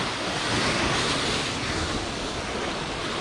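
Sea waves surging and washing over the rocks just below, a steady rushing with a low wind rumble on the microphone.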